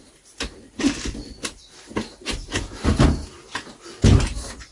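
Irregular knocks and clunks from a hole saw being worked at to free the plug of caravan floor jammed inside it, with the sharpest knock about four seconds in.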